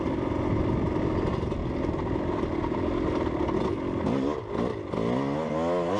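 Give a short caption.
Dirt bike engine running on a trail ride, its pitch rising and falling several times with throttle blips and roll-offs. On the roll-offs the engine holds the bike back through its Rekluse auto-clutch: engine braking.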